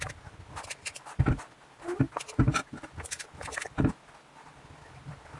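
Hands rubbing and working through twisted hair close to the microphone: scratchy crackling and rustling, with several dull thumps between about one and a half and four seconds in.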